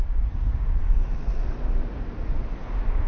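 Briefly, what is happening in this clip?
Car driving on an expressway.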